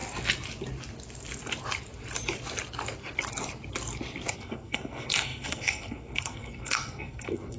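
A man biting into a burrito and chewing the mouthful with his mouth close to the microphone. Faint, wet mouth clicks and smacks go on throughout, with two sharper clicks a little past halfway.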